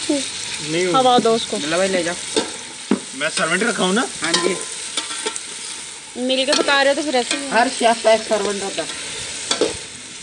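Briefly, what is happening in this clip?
A metal spoon stirring green peas into frying onion, tomato and spices in an aluminium pot over a wood fire.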